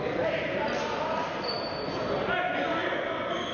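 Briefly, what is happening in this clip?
A basketball game in a gym: a basketball bouncing on the hardwood court, short high sneaker squeaks and players' voices, all echoing in the large hall.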